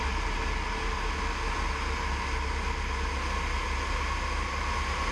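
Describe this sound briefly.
Airbus AS350 B3e helicopter in flight, its single Turbomeca Arriel 2D turboshaft and rotor making a loud, steady noise with a deep rumble and a constant thin whine.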